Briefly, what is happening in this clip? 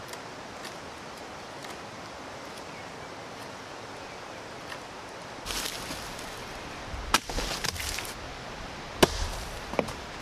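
Hatchet chopping into a fallen, moss-covered log.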